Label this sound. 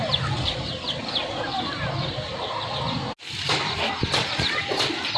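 rustling brush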